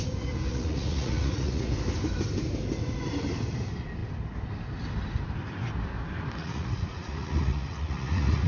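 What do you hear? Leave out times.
Freight train of intermodal well cars loaded with tank containers rolling past close by: a steady rumble of steel wheels on the rails with clickety-clack over the rail joints.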